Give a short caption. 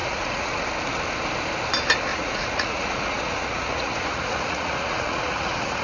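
River water running over rocks: a steady rushing.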